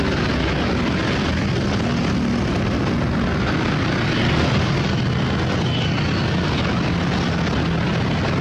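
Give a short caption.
Busy road traffic: many motorcycles and heavy vehicles, a bus and trucks, passing close by with a steady engine drone.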